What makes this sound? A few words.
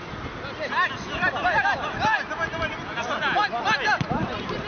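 shouting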